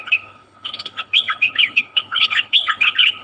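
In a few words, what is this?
bulbul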